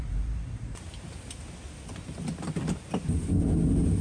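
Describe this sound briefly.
A hand-worked clay-pot blower pumping air into a clay iron-smelting furnace.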